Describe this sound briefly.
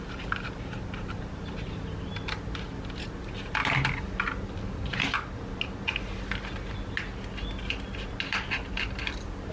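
Small precision screwdriver backing screws out of a solid-state drive's metal caddy: scattered light metallic clicks and taps.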